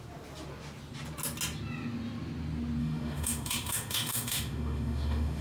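Westinghouse Petite 30-inch ceiling fan running with a low steady hum. Sharp clicks come twice about a second in, then about six in quick succession around three and a half seconds in.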